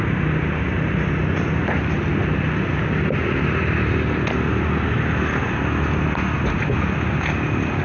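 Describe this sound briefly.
Steady low outdoor background rumble with a few sharp clicks or snaps scattered through it.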